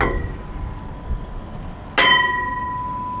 Saint-Nazaire, France - chocs
Just got a piece of metal, and hit barely everything that was around with.
22 September, 19:40